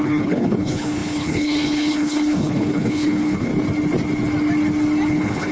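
Tour boat's engine running steadily: a constant low drone with a thin high tone above it.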